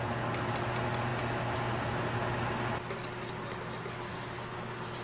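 Oat pancake batter sizzling faintly in coconut oil in a nonstick pan, a soft hiss with small crackles and pops over a steady low hum. The sound drops a little about halfway through, and a single click comes near the end.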